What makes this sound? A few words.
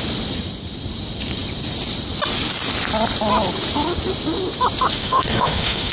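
chicken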